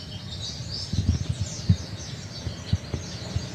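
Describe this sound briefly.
Birds chirping outdoors, many short high calls overlapping throughout, with scattered low thumps.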